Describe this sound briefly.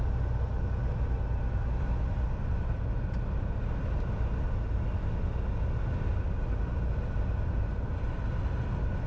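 Volvo semi truck driving on the highway: a steady, loud low rumble of its diesel engine and tyre and road noise, with faint steady whining tones above it.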